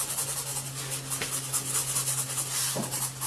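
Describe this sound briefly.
Felt-tip marker scratching rapidly back and forth on paper as an area is hatched in with colour, faint.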